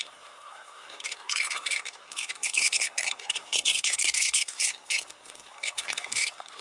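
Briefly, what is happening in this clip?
A pen scratching in short strokes as it traces around a card template onto aluminium sheet covered in protective plastic film, in bursts with pauses.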